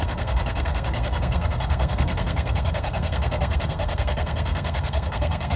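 Spirit box, a handheld radio scanner sweeping through stations, putting out steady static hiss chopped into a fast, even stepping rhythm as it sweeps.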